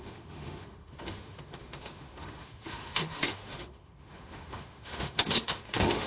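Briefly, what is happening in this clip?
Scrap sheet-metal stove being lifted and shoved onto a metal vehicle bed: an irregular run of clanks, bangs and metal-on-metal scraping.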